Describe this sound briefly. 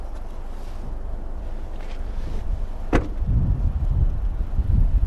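Wind buffeting the microphone in irregular low gusts.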